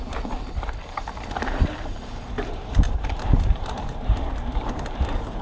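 Full-suspension mountain bike, a 2021 Polygon Siskiu T7, rattling and clattering as it rolls fast over a cracked, rough trail surface, with irregular knocks from the bike's parts over a steady low rumble of tyres and wind on the camera microphone. The knocks get busier and louder about halfway through.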